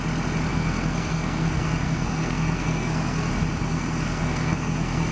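Truck-mounted crane's engine running steadily with an even low drone while the crane lifts a trimaran out of the water.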